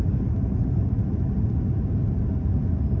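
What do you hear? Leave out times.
Steady airliner cabin noise: a loud, even low rumble of the jet engines and airflow.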